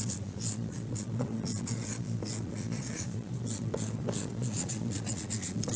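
Green Sharpie felt-tip marker writing on paper: many short, quick scratching strokes as letters are formed, over a faint steady low hum.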